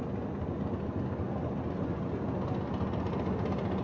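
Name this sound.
boat engine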